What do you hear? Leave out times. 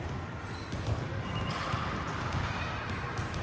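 Basketballs bouncing on a hardwood gym floor during drills, many irregular thuds overlapping, with short high shoe squeaks.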